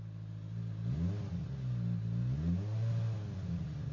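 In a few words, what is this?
motorcycle engine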